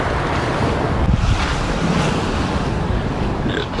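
Wind buffeting the microphone over waves washing against a rock breakwater: a steady rushing with an uneven low rumble.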